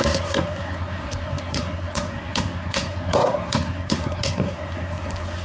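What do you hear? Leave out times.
Thin kitchen knife cutting through an antelope carcass's ribs and backbone.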